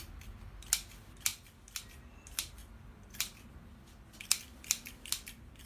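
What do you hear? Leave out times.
Scissors snipping through sprigs of fresh foliage, trimming it into shape.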